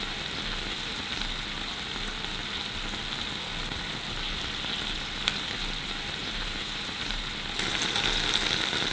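Pork sausages sizzling in a cast-iron skillet, the splash of white wine in the pan juices bubbling as it reduces to a glaze. A steady sizzle with one light click past the middle, a little louder near the end.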